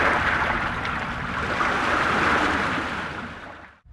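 Sea water washing against the shore and pier pilings: a steady hiss that swells and then fades out near the end.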